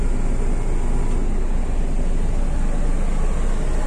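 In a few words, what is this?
refrigeration compressor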